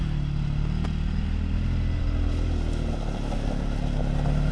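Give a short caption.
Off-road vehicle engine running under load, its pitch rising and falling repeatedly as the throttle is worked.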